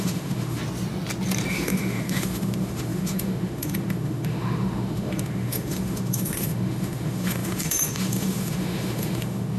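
Small metal parts of an Amal carburettor clicking and clinking as they are handled: the slide, needle, clip and return spring being fitted together. The clinks come scattered and irregular, the loudest about seven and a half seconds in, over a steady low hum.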